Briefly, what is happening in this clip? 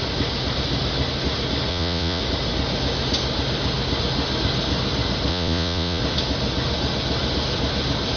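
Diesel-electric locomotive of a standing passenger train idling at the platform: a steady low engine rumble with an even hiss of blowers above it.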